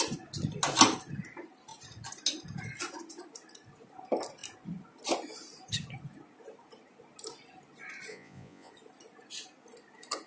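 Scattered small clicks and taps of push-on wire connectors and wiring being handled and fitted to the terminals of an Onida microwave oven's control-panel board, with soft handling rustle; the loudest click comes about a second in.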